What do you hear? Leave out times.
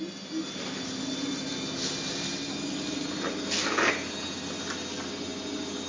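Unboxing handling noise: a plastic wrapper rustling as it is pulled off a ring light, and a cardboard box being moved.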